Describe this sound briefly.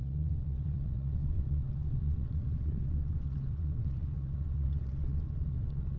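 Steady low rumble of a small fishing skiff's motor running as the boat moves along.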